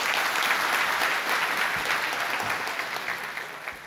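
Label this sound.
applause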